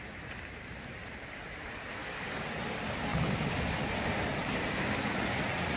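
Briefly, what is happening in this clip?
Small ocean waves breaking and washing up over a cobble beach.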